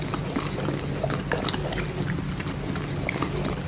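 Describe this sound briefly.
A dog licking and chewing food out of a black rubber KONG toy: quiet, irregular wet licks, smacks and small tooth clicks on the rubber, a little louder in a few spells.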